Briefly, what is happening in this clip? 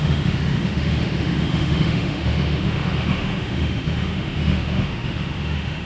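Small engine of a Lil Ripper RC aerobatic plane buzzing in flight, its pitch bending as it manoeuvres.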